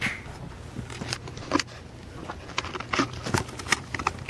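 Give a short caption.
Small dog chewing and gnawing on a bone.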